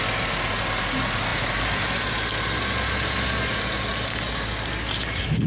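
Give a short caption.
A 5.3-litre LM7 Vortec V8 idling steadily under the open hood.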